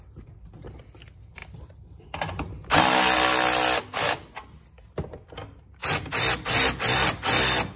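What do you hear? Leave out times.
Cordless electric ratchet spinning in bursts as it runs down and snugs the T-bolt clamps on an intercooler pipe boot.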